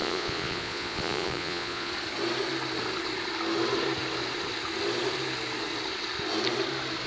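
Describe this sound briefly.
Steady rush and trickle of running water from a garden water feature.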